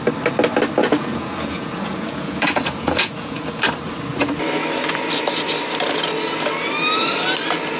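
Pine 2x4 boards knocking and clacking against each other as they are shifted and aligned by hand during a glue-up, in two short clusters of sharp wooden knocks. Near the end, a quieter stretch with faint rising squeaks.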